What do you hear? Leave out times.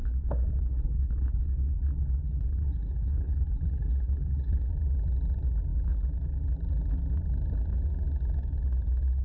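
Wind buffeting the microphone of a bicycle-mounted action camera while riding, a loud, steady low rumble with a few faint clicks from the bike.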